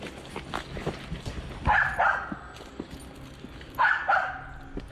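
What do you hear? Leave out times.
Squirrel-hunting cur barking treed.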